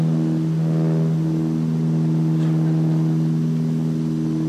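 Propeller airliner's engine and propeller drone heard from inside the cabin: a loud, steady hum with one strong low tone and several steady overtones above it.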